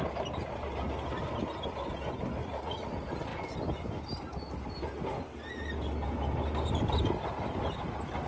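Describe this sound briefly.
Crawler bulldozer working stone: a steady diesel engine drone under the clatter and squeal of its steel tracks and the crunch of rock being pushed. The drone eases briefly a few times.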